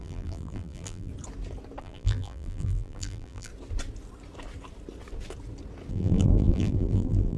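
Close-miked chewing and biting of chicken, with many sharp wet mouth clicks. About five and a half seconds in, a louder low rumbling noise sets in and carries on.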